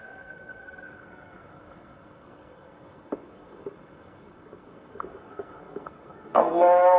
naplouse - apel à la prière
pendant le tournage de l'attentat film de ziad doueri
אזור יהודה והשומרון